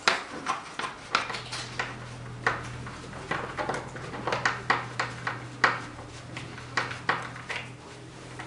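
Irregular small metallic clicks and taps of a hand tool working small metric bolts and lock nuts, fastening the wing struts to a foam RC plane wing.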